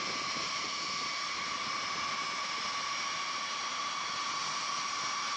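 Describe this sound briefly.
Boeing B-52 Stratofortress's eight TF33 turbofan jet engines running on the ground: a steady high jet whine over a rushing hiss.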